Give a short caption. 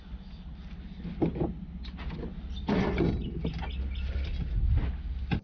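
Metal clatter of a copper-wound ceiling-fan stator and tools being handled on a rusty steel workbench.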